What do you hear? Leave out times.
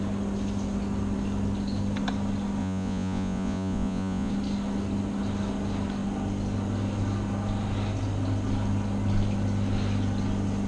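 A steady low hum, such as a running motor makes.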